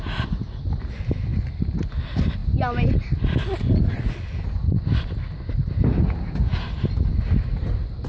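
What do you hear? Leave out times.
Footsteps walking briskly across a steel footbridge deck, a steady run of short, irregular footfalls over a low rumble.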